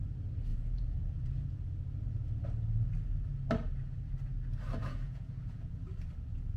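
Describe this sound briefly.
Kitchen handling noises while a burrito is assembled.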